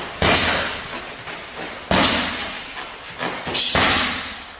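Three heavy thuds, evenly spaced about a second and a half apart, each with an echoing tail that dies away.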